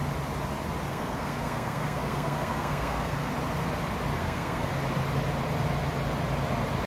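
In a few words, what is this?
engine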